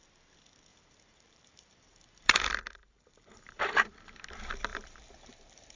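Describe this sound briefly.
Band-powered speargun firing underwater.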